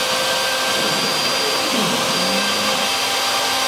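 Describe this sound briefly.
Craftsman 12A 2 hp router on a CNC Mogul machine spinning at a steady whine while its bit routes grooves into a cedar fence picket. Underneath.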